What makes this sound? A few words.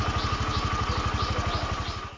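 motorcycle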